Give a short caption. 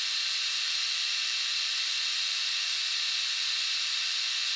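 Milling machine running steadily while an end mill takes a very light side cut along the back edge of cast steam-engine slide caps: a loud, even, high-pitched hiss and whine with no change throughout.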